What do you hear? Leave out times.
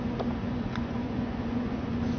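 Steady low room hum, like ventilation or electrical hum.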